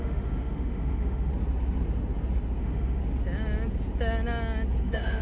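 Steady low drone of a heavy truck's diesel engine and tyre noise heard inside the cab while cruising on the highway. A voice comes in over it a little past halfway.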